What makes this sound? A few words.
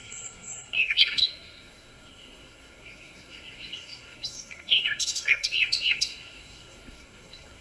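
songbird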